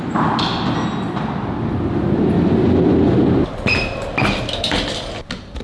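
A low rushing rumble swells and cuts off suddenly, followed by a run of five sharp metallic clinks and pings, each with a brief ring.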